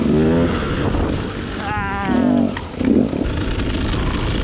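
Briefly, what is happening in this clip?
KTM enduro dirt bike engine under a rider, revving up and down as it is ridden off-road.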